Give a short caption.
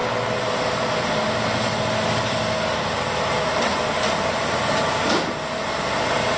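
Steady din of a fishing boat's engine and machinery, with a constant high whine and scattered sharp knocks as fish crates are handled in the hold.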